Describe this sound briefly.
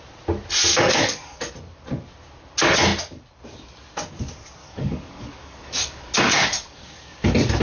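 Workshop handling sounds on a wooden cabinet frame.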